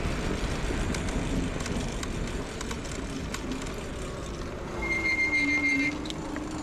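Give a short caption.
Electric scooter ride: a steady rumble of wheels on pavement and wind that fades gradually as the scooter slows down.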